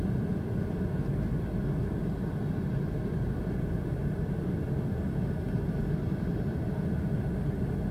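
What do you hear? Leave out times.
Steady low rumble of a moving vehicle.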